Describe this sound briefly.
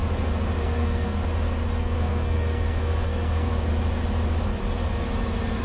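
LGMG CMT96 off-highway dump truck's diesel engine running steadily while the truck is driven.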